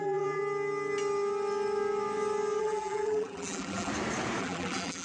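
Electric locomotive's horn sounding one long steady blast of about three and a half seconds, then the rumble of the locomotive rolling slowly by on the rails, with a sharp click near the end.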